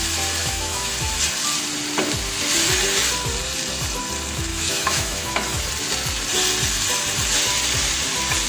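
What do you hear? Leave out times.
Kale and sliced bell peppers sizzling in oil in a wok, stirred and turned with a wooden spatula. The sizzle swells and eases in waves, with scattered light knocks of the spatula against the pan.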